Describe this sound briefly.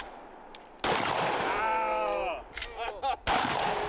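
Two shotguns firing at irregular intervals as their shooters load shells by hand between shots, about five loud blasts in all, each trailing off in a long echo.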